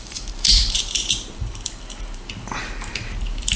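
A plastic prying tool levers a glued lithium-polymer pouch battery up off its circuit board. There is a sharp click about half a second in, then smaller clicks and scraping as the glue gives way.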